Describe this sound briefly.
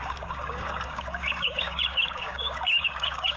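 Steady running water of a stream or waterfall, with several bursts of short, high chirping calls.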